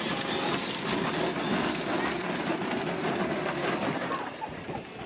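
A child's ride-on toy truck driving, its hard plastic wheels and drivetrain giving a steady, loud crunching rattle that falls away near the end as it slows.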